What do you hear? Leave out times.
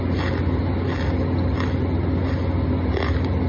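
Close-miked chewing of crunchy charcoal: a steady run of small crunches and crackles as it is bitten and ground between the teeth, with a few louder, sharper cracks.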